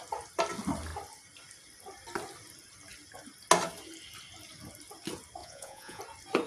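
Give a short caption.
Wooden spoon stirring boiled chickpeas through a wet tomato masala in a frying pan: wet sloshing with many short knocks and scrapes of the spoon on the pan.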